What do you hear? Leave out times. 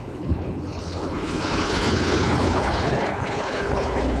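Road traffic passing on a busy multi-lane road.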